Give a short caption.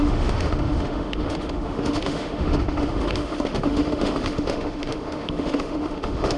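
Giant Fathom 2 hardtail mountain bike riding downhill on a dirt trail: tyres rolling with a steady rumble, sharp rattles and knocks from the bike over bumps, and a steady buzzing tone throughout.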